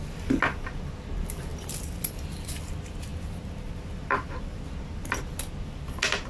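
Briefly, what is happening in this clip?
Roamer Elements steel watches and their link bracelets being handled and set down on display cushions: about five faint clicks and metallic clinks.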